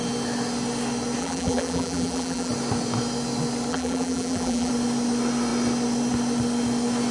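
Steady low electrical hum, like mains hum, with a few faint ticks.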